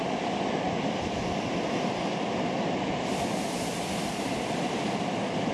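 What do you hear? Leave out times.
Subway train running along an underground station platform: a steady rumble of wheels and motors.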